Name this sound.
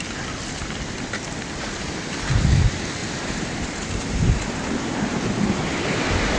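drift ice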